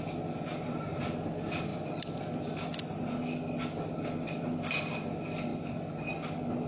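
A fork clinks and scrapes against a plate of food in scattered small clicks, the loudest about four and a half seconds in, over a steady low hum.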